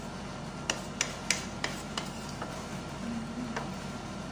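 A cooking spoon stirring a thick okra and shrimp stew in a metal pot, knocking lightly against the side of the pot about half a dozen times at uneven intervals.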